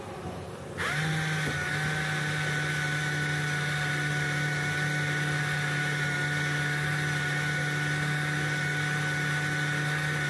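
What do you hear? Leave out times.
Orbital sander sanding body filler, with a steady whine over a hiss.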